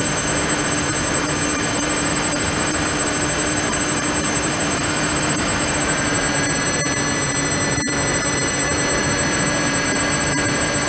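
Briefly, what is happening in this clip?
Onboard sound of an FMS Red Dragonfly RC model airplane in flight: a steady whine from its electric motor and propeller over rushing wind noise.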